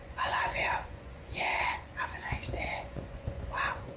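A man whispering a few soft, breathy words in short bursts.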